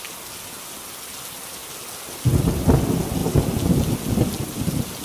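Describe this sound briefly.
Heavy rain falling steadily on a corrugated tin roof.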